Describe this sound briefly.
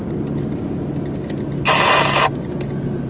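A steady low hum of idling vehicles.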